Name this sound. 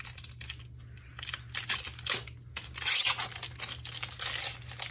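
packaging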